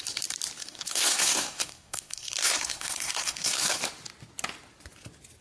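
A foil Pokémon trading card booster pack being torn open and crinkled by hand, in several irregular bursts of crackling, dying down near the end as the wrapper is done with.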